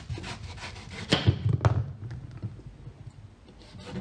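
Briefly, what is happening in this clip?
A chef's knife slicing through the rind and flesh of a whole watermelon on a wooden chopping board: a rapid crackle of short crunching strokes in two bouts, with a quieter pause between.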